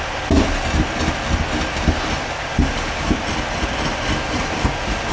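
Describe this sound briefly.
A white hand muller grinding yellow powder in circles on a glass slab.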